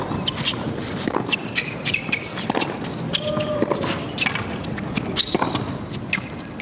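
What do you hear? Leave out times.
Tennis rally on an indoor hard court.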